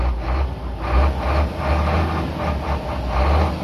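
Truck diesel engine running, heard from inside the cab over the engine cover, with a deep, unevenly pulsing low rumble. It is running well after the fuel pickup's strainer was cleaned, the air bled out and a valve replaced.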